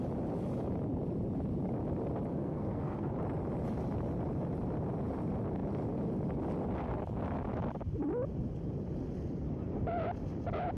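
Strong wind buffeting the microphone, with sea water washing against the ship's hull, a steady heavy rush throughout. Near the end a few short pitched calls cut through: one rising, then two brief ones.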